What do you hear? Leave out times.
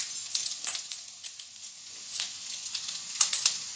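Boiled basmati rice sizzling in hot oil in a nonstick kadai, with scattered taps and scrapes against the pan.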